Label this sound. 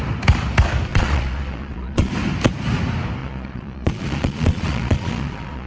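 fireworks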